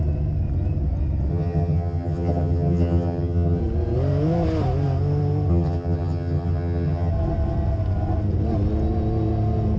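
Off-road vehicle's engine heard from on board while riding a dirt trail, with a heavy low rumble; it revs up about halfway through, eases off, and picks up again near the end.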